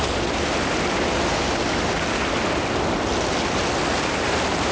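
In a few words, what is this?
water waves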